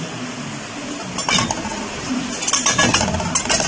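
Knife blade clicking and scraping against a stainless steel plate while cutting rolled omelettes into pieces: a couple of strikes about one and a half seconds in, then a quicker run of them in the second half.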